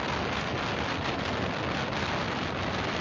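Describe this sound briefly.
Steady wind rush on the microphone over a KTM Duke 125's single-cylinder engine, ridden at a steady cruise of about 68 km/h.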